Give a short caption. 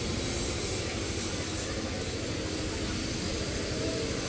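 Busy street-market ambience: a steady low rumble with the faint murmur of passers-by's voices.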